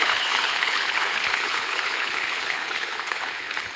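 Audience applause that slowly dies away.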